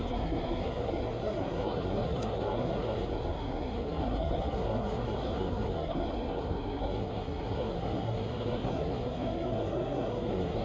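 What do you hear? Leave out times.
Sea surf surging and washing around a rock ledge, a steady rushing of white water, with wind on the microphone.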